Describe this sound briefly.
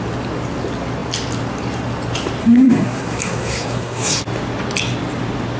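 Close-up eating sounds: a man chewing and smacking on rice and dry pork eaten by hand, with scattered sharp wet mouth clicks.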